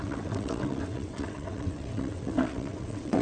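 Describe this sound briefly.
Fish soup simmering in a stainless steel pot while a ladle stirs it.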